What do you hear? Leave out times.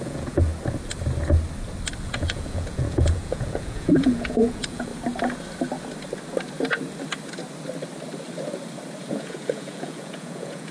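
Underwater sound picked up by a camera in its housing: scattered sharp clicks and crackles over a low muffled rumble.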